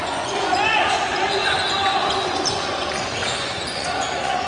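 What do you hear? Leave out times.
A basketball being dribbled and bounced on a hardwood gym court during play, with players and spectators calling out and chattering throughout.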